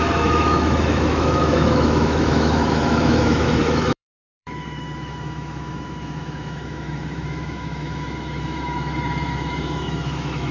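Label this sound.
combine harvester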